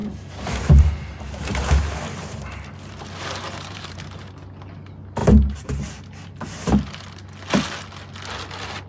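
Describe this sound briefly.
Plastic wrapping crinkling and rustling around a saxophone hard case as it is handled, with several dull thumps from the case and cardboard packing.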